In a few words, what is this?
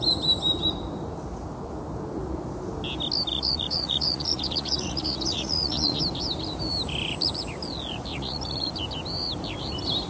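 bird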